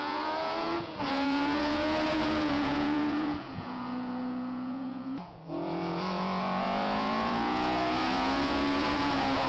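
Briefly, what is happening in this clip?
Hill-climb race car engines at full throttle climbing the course, the revs rising and dropping sharply at each upshift, several shifts in a row.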